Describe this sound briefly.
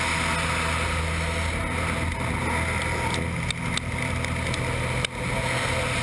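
Heavy wind rushing and buffeting over a skydiver's camera microphone around the exit from a small jump plane.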